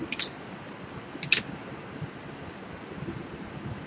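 Computer mouse clicking: a pair of short, sharp clicks just after the start and another pair about one and a half seconds in, over near-silent room tone.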